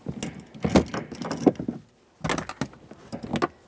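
A 19 mm metal wrench clicking and clinking on the rear shock absorber's upper mounting nut as it is tightened, in two runs of quick strokes with a short pause between.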